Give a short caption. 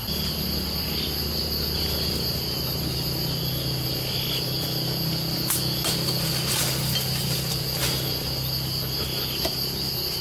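Insects droning steadily, with a few sharp knocks scattered through as a machete chops at lychee branches.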